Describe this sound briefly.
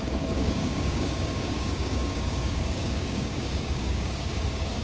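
nu-star Soft Touch Plus hydraulic-drive friction rollover car wash running over a car: a steady hiss of water spray with the whir of spinning cloth wrap brushes.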